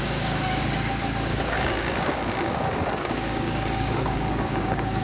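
Go-kart engine running steadily, heard close up from the kart's seat, with its note shifting a little in the middle.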